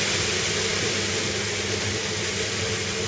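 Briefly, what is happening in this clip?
White wine sizzling and bubbling in a hot frying pan of toasted almond, garlic and flour paste as it is stirred, the liquid cooking off as the paste thickens.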